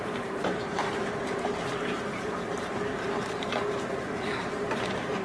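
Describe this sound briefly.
Steady kitchen background hiss with a steady hum, over which come a few light clicks and taps as hands press a whole lionfish into cornstarch in a stainless steel pan.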